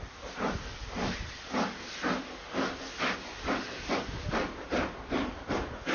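Steam locomotive pulling away with its coaches: a steady run of exhaust chuffs, about two a second, over a hiss of escaping steam.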